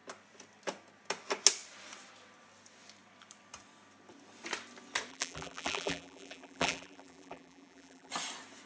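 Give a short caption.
Small steel screws clinking and sharp clicks from parts handled on a workbench, including a powerCON mains plug being fitted to an LED batten light.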